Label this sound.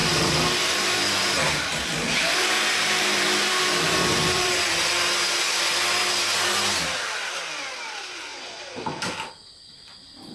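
power tool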